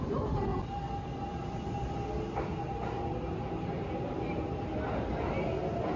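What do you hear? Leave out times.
Kintetsu electric train running into an underground station platform: a steady rumble with wheels clattering over the rails, echoing off the platform walls.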